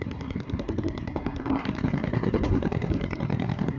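Paintball markers firing in fast, continuous streams of shots, loudest around the middle.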